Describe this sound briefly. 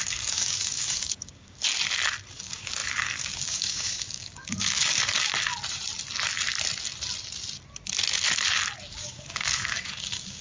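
Soap being crushed, crunching and crumbling.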